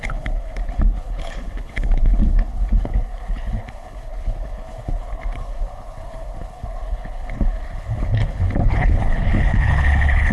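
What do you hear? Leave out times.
Muffled underwater sound heard through a camera housing: a steady low rumble of water with scattered short clicks and knocks.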